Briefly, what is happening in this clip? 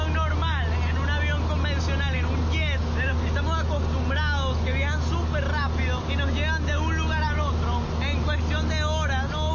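Steady low drone of a small plane's engine and propeller, heard inside the cabin in flight, with a man's voice over it throughout.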